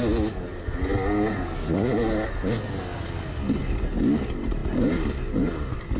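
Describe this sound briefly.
Yamaha YZ250X two-stroke dirt bike engine being ridden hard, revving up and backing off again and again over a rough motocross track, with wind noise on the microphone.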